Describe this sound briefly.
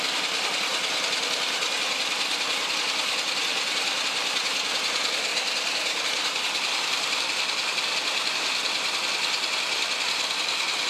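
Homemade three-cylinder engine, built from three Briggs & Stratton single-cylinder small engines coupled by a chain, running steadily and loudly at about the highest speed it will rev to.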